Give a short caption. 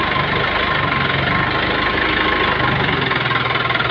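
Komatsu forklift's engine running as it is driven.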